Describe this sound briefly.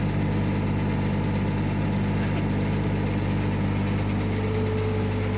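Compact track loader's diesel engine running steadily.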